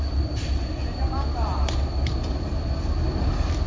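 Low, steady rumble of a diesel truck engine idling at a distance, with a thin steady high whine over it.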